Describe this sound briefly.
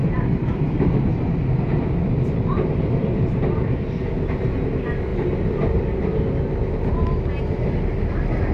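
Steady running noise of the Kuala Lumpur airport express train heard from inside the carriage at speed, a constant low rumble with no breaks.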